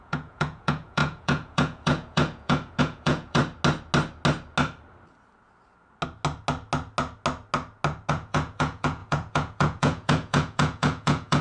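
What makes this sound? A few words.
chisel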